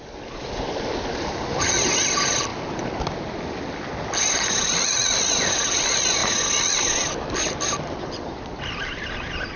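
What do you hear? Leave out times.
Spinning reel's drag buzzing as line peels off under a hooked kingfish's first run.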